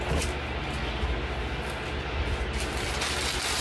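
Clothing being handled close to the microphone: fabric rustles and brushes, more of them near the end, over a steady low hum.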